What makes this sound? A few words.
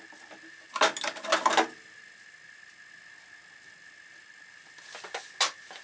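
machine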